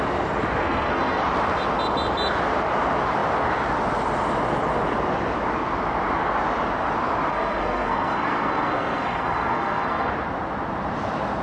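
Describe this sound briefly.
Continuous road traffic noise from cars, vans and lorries passing on a dual carriageway.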